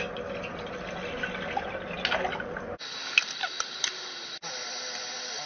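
A kettle of water heating on a small camping stove, coming to the boil: a steady hiss with faint bubbling and scattered ticks. About three seconds in the sound changes abruptly to a thinner, higher hiss with more ticks.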